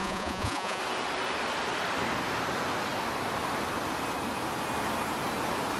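Steady hiss of passing road traffic on a city street, with a deeper rumble that fades about half a second in.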